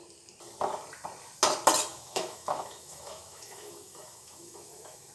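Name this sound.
stirring utensil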